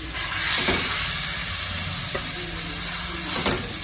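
Spice-marinated chicken pieces sizzling as they shallow-fry in hot oil in a pot, the sizzle swelling about half a second in. A few light knocks as a hand turns the pieces over.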